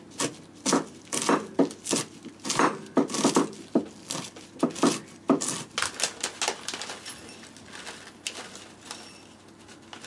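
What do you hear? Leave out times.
Kitchen knife chopping on a wooden cutting board, through garlic chives and peanuts wrapped in a paper towel.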